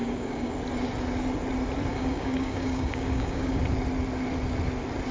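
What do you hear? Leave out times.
Electric bike motor whining steadily while riding.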